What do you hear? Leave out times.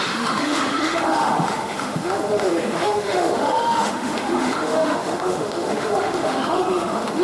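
Players and spectators shouting and calling out during an open-field rugby break.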